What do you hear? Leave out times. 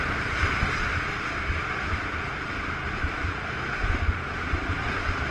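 Steady wind rush over the camera microphone and rumble from travelling a rough dirt trail.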